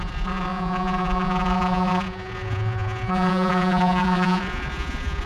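Semi-trucks in a convoy driving past with engines running, sounding their air horns in long blasts: one from about half a second in lasting nearly two seconds, then a louder one near the middle lasting over a second, with a lower-pitched horn tone between them.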